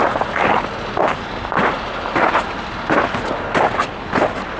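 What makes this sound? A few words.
footsteps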